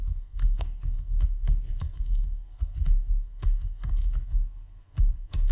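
Typing on a computer keyboard: an irregular run of quick key clicks, each with a soft low thud.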